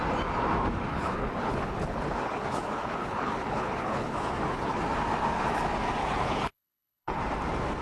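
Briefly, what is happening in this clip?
Steady road and wind noise of a moving car, an even rush with no clear engine note.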